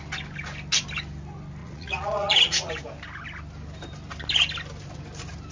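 Budgerigars giving short, sharp chirps and squawks, about three separate calls, one of them a longer warbling call about halfway through. A steady low hum runs beneath.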